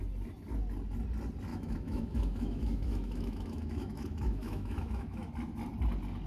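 A car engine running loudly, with deep low thumps pulsing irregularly underneath.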